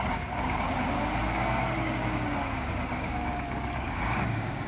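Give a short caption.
Ural-4320 6x6 logging truck's diesel engine working hard under a full load of logs in deep mud. The engine pitch climbs, holds.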